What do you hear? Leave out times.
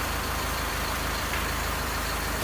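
Caterpillar road roller's diesel engine idling with a low hum.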